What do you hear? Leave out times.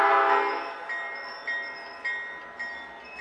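Nathan Airchime P5 horn on an EMD GP30M diesel locomotive sounding two long blasts.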